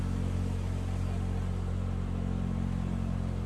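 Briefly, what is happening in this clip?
Off-road vehicle engine running at a steady speed.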